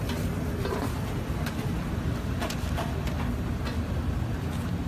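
Steel spatulas clacking and scraping on a large flat iron griddle (tawa) in a scatter of sharp metal knocks, about eight in all, over a steady low background rumble.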